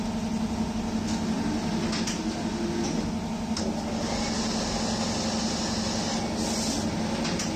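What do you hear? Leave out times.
Sakurai SC-72A cylinder screen printing press running steadily: a constant motor hum, with its main motor on a Toshiba variable-frequency drive.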